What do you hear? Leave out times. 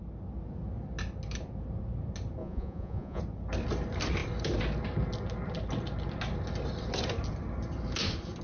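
Progressive reloading press decapping brass cases with an FW Arms decapping die: a run of mechanical clicks and clacks as the press cycles and spent primers are pushed out, with a few louder sharp snaps spread through it over a low steady hum.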